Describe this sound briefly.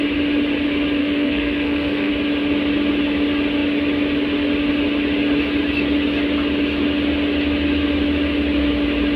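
Interior noise of an LVS-86 tram: a steady mid-pitched hum over an even whooshing noise and a low rumble, unchanging throughout.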